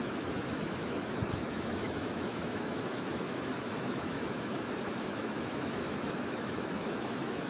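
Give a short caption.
Shallow river water rippling and running over rocks, a steady even rush.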